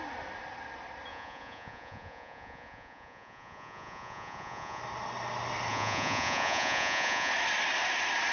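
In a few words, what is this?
train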